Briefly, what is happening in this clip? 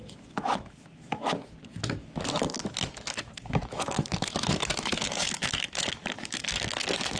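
Panini Prizm basketball-card hanger box being torn open by hand: a few light clicks and handling sounds.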